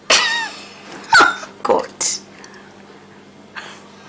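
A woman's short scornful laugh: a sudden falling "hah", then a couple more short bursts around a muttered "God".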